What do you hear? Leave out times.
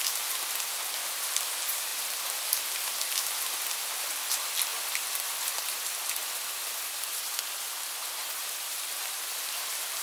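Light rain falling steadily: a soft, even hiss with many separate drop ticks scattered through it.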